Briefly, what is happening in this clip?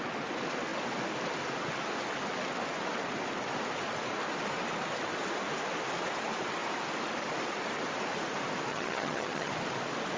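A creek rushing over rocks in small cascades of white water: a steady, even rush.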